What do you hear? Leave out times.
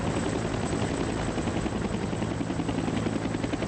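Half-scale radio-controlled Bell 412 model helicopter flying, its rotor chopping rapidly and evenly, with a thin high whine held steady over it.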